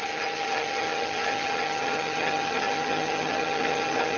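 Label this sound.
lathe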